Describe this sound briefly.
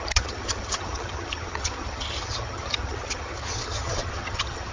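Wood cooking fire crackling.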